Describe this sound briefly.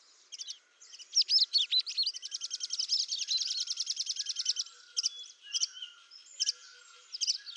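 Small songbirds singing and chirping.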